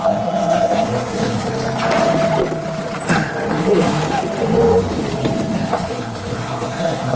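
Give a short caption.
A boat motor running with a steady, even hum.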